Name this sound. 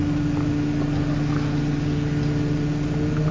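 lawn mower engine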